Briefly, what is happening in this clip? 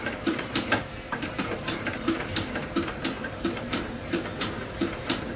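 Epson EcoTank inkjet printer printing a sheet of sublimation paper.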